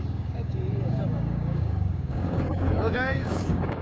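Motor scooter engine running during a ride, a steady low hum that turns rougher about two seconds in, with a person's voice over it.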